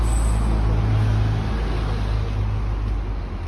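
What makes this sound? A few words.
vehicle engine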